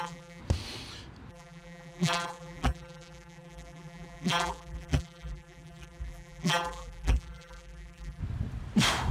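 Five repetitions of a man doing squat rows with a 75-pound sandbag, about two seconds apart. Each rep is a forceful breath followed about half a second later by a short, sharp smack of the bag.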